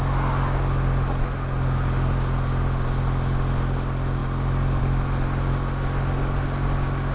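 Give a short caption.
Kawasaki W800's air-cooled parallel-twin engine running steadily under way, heard from the rider's seat.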